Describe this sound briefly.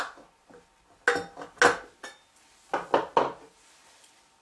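A knife blade prying at the metal lid of a tin of gunpowder: metallic clinks and scrapes in four short bursts.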